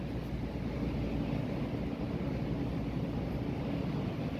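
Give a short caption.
Volvo B12BLEA articulated bus under way, its engine running and its pitch rising and falling a few times.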